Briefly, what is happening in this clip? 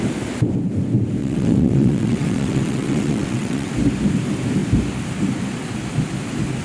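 Heavy rain falling steadily.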